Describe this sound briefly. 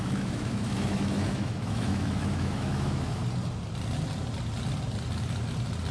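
Supercharged engine of a Ford two-wheel-drive pulling truck running steadily at low speed as the truck moves off after its pull.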